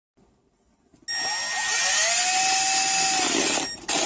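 Power drill starting about a second in, its motor whine rising and then holding steady as the bit bores through a shoe. It stops just before the end.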